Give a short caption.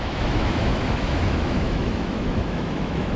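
Sea surf breaking and washing over a pebble shore and against concrete tetrapods, a continuous rushing wash that swells louder a few times. Wind buffets the microphone with a steady low rumble underneath.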